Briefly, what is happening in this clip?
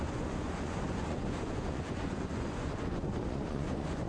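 Car driving at a steady speed: constant wind and road rumble, heaviest in the low end, with no changes.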